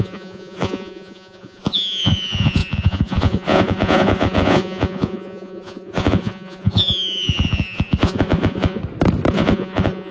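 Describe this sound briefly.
Fireworks display: a rapid, continuous run of bangs and crackling from aerial bursts.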